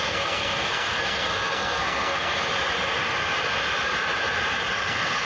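Small business jet's turbofan engines running, a loud, steady rushing jet noise.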